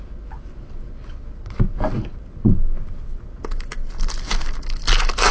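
A couple of soft knocks about two seconds in, then a foil trading-card pack wrapper being torn open and crinkled for about two seconds near the end.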